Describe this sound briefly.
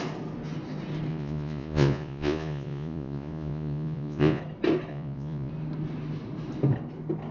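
Mountain coaster sled running along its steel rail.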